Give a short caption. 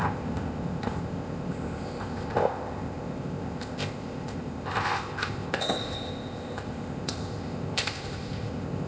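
Scattered clicks and metallic clinks of hand tools and screwdriver bits being handled, a couple of them ringing briefly, over a steady low hum.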